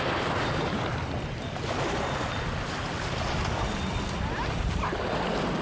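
Wind blowing across the microphone: a steady rushing noise.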